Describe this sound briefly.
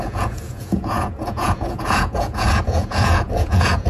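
A coin scraping the coating off a paper scratch-off lottery ticket: many quick rasping strokes in irregular runs, close to the microphone.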